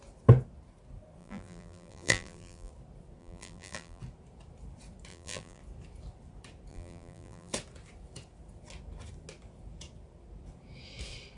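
Tarot cards being laid out on a table: a thump about half a second in, then scattered light clicks and taps as cards are set down, and a short sliding rustle near the end.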